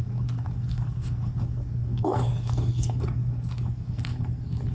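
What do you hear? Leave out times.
A small long-haired pet eating from a metal bowl: faint, continuous chewing and crunching with small clicks, over a steady low hum.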